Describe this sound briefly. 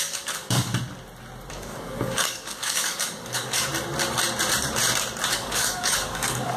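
A 3x3 speedcube's plastic layers clicking and clacking as they are turned fast by hand in a speedsolve, in rapid flurries broken by short pauses. A few sharper knocks stand out above the clatter.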